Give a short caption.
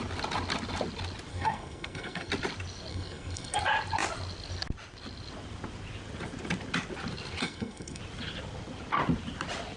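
Scattered clicks, taps and scrapes of a screwdriver and loose metal parts against the metal chassis of a Crown Macro-Tech 2400 power amplifier being taken apart, with a few sharper knocks among them.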